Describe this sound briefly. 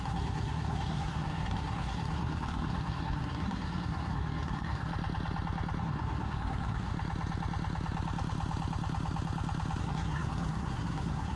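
A small engine running steadily with an even, rapid pulse and no change in speed, with a few faint ticks over it.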